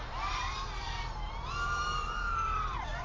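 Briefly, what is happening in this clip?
Brushless motors of an FPV racing quadcopter whining in flight, several pitches climbing and holding.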